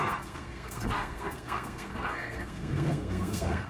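Two Siberian huskies playing, one of them a puppy, making short, quiet whines and yips.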